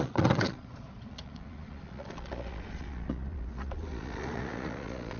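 A few loud knocks and rattles in the first second as the camera is handled and set down, then a steady low rumble from about halfway through.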